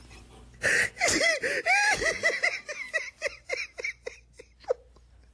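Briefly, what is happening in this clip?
A young man laughing hard, with wheezing gasps.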